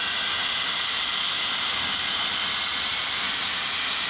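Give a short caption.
English Electric Lightning's jet engines running steadily on the ground with the aircraft standing still: a loud, even rush of jet noise with high whining tones that drift slowly in pitch.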